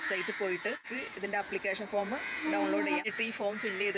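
A woman talking, her voice pausing briefly about a second in.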